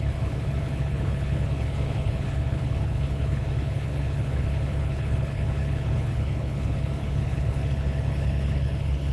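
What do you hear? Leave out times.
Helicopter turbine and main rotor heard from inside the cabin: a steady, loud low drone with a faint steady whine above it.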